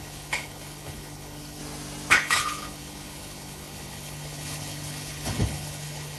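Metal kitchenware clattering against a cooking pot: a few light clicks, then a sharp knock with a short ring about two seconds in, and a low thump near the end, over a steady low hum.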